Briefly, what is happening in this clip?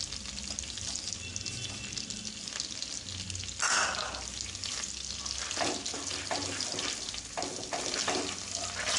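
Moong dal paste frying in melted butter in a kadai: a steady sizzling, crackling hiss.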